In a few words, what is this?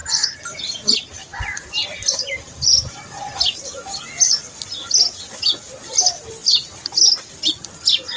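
bird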